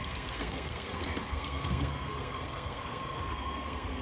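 H0-scale model train running on the layout's track: a steady rolling rumble with a faint steady whine that fades out near the end, and a few light clicks from wheels over rail joints.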